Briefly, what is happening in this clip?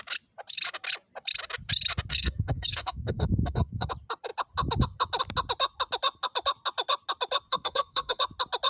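Chukar partridge calling on and on, a rapid run of short repeated chuck notes.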